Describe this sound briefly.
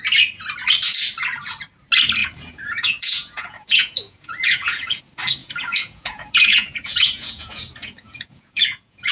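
Budgerigars chattering: a continuous stream of short, high chirps and warbles with no pauses.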